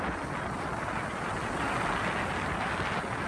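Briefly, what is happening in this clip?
Wind rushing and buffeting over the microphone of a moving motorbike, mixed with the bike's riding noise.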